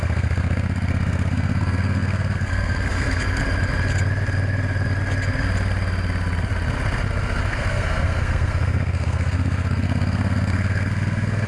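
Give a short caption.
Honda Varadero XL1000's V-twin engine running under way, its pitch stepping and gliding up and down with throttle and gear changes, over steady wind and road noise.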